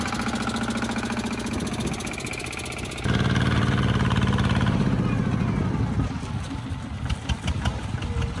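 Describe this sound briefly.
Single-cylinder diesel engine of a two-wheel walking tractor running steadily under heavy load as it drags a loaded trailer through deep mud.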